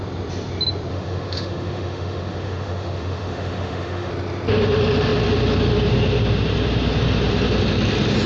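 Steady mechanical hum with two brief high clicks early on. About halfway through it abruptly becomes louder, with a steady mid-pitched tone over it.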